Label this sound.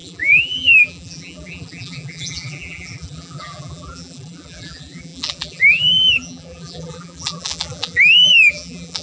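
songbird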